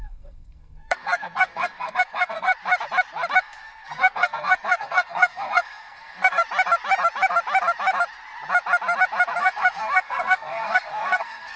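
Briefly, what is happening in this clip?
A large flock of snow geese calling overhead, a dense clamour of short, high yelping calls.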